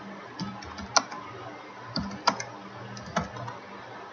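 Typing on a computer keyboard: scattered keystrokes in small clusters, over a steady low hum.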